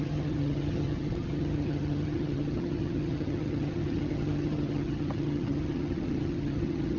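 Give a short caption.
Car tyres running through slush on a wet road, heard from inside the moving car as a steady low rumble with a hum.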